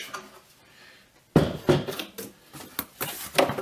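Corrugated cardboard mailer pressed down into a plastic box-folding fixture and its sides folded up: a loud knock about one and a half seconds in, then a run of sharp taps and cardboard creasing sounds.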